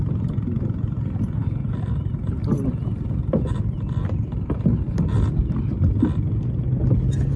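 Small wooden boat's motor running with a steady low drone, with a few sharp knocks in the middle.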